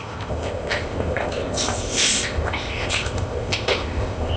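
Screw cap of a plastic Pepsi bottle twisted open: a short, sharp hiss of escaping carbonation about two seconds in, with a few sharp clicks after it.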